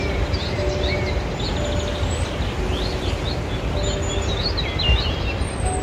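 Several small birds chirping and singing in short, quick phrases over a steady low outdoor rumble.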